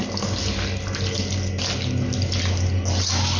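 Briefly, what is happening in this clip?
Wet squelching of a hand squeezing and kneading raw chicken pieces in a thick yogurt marinade in an aluminium bowl, in irregular strokes over a steady low hum.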